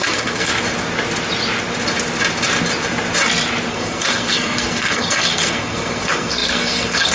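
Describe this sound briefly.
Proctor-Silex microwave oven humming while a 5 1/4-inch floppy disk drive burns inside it, giving off sharp pops and crackles.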